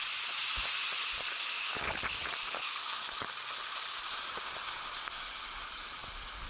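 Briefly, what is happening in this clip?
Steady hiss of an artificial waterfall pouring and splashing onto a water slide's start platform.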